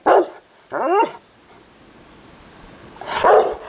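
Rottweiler barking angrily: a short bark, then a drawn-out whining yelp about a second in, and two more barks near the end.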